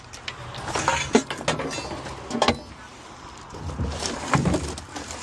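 Loose trash being grabbed and shifted by hand in a steel trailer bed: plastic bags rustling and cans and debris clattering, with scattered knocks and heavier thumps about three and a half seconds in.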